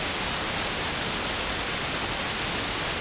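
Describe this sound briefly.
Steady hiss of recording noise, even and unchanging, strongest in the high treble, with no other sound.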